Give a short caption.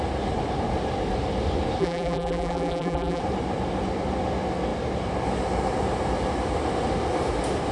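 Running noise of a Hankyu 7000-series electric commuter train heard inside the passenger car: a steady rumble of wheels on rail.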